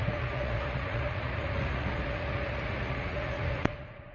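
Steady rumble and hiss of ambient noise on a cruise ship's open promenade deck, the wind and the ship's machinery and ventilation, with a constant low hum running through it. A single sharp click comes near the end, after which it drops quieter.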